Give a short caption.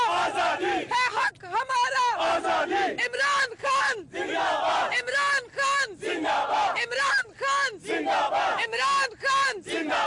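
A woman shouting protest slogans in a loud, high voice, with a crowd of protesters chanting along.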